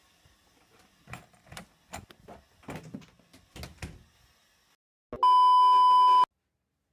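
Seven or eight knocks on a door in quick pairs, then a loud, steady, high beep tone lasting about a second that cuts off suddenly.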